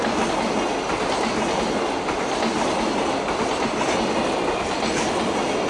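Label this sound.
train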